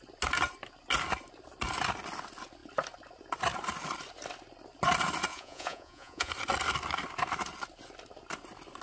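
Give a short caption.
Irregular knocks, clacks and clinks of hard objects being handled and set against each other, some with a brief ring.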